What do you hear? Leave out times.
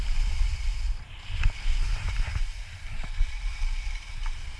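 Skis hissing and scraping over snow on a fast descent, with wind buffeting the helmet camera's microphone in uneven gusts.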